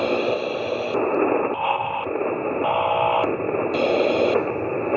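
Spirit box sweeping through radio stations: hissing static that jumps abruptly every half second to a second, with brief snatches of tone between.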